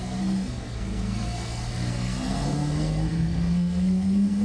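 Lamborghini Aventador SV's V12 through a Capristo exhaust, running loud under way; its note drops about half a second in, then climbs steadily as the car accelerates.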